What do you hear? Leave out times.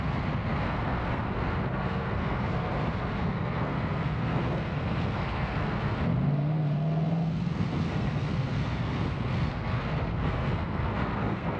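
Car driving, its engine running under a steady rush of road and wind noise.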